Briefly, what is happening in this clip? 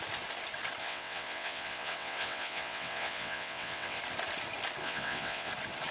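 Steady rattling and rolling noise of a bicycle ride on asphalt: tyres running on the pavement and the bike's parts rattling in a dense run of fine clicks.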